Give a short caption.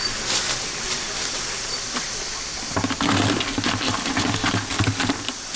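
Knife working on a cutting board while fish is being prepared for sashimi.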